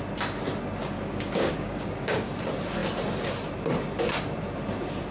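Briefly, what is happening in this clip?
Large cardboard box being unpacked by hand: packing straps and tape pulled off and the flaps folded open, a string of irregular scrapes, rustles and knocks. Under it, the steady hiss of an air conditioner running.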